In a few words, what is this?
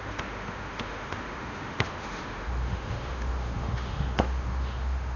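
basketball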